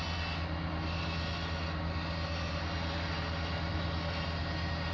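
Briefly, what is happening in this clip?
International DT466 inline-six diesel engine running steadily with a low, even drone.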